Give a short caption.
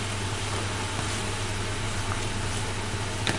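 Steady machine hum with an even hiss, unchanging throughout, with a few faint clicks.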